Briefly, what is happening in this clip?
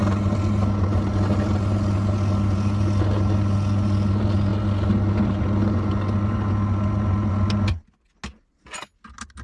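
Bench drill press motor running steadily while its twist bit drills into a wooden dowel held in a lathe chuck.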